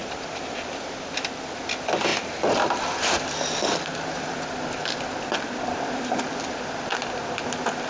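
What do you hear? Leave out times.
Hand tools and loose bolts being handled.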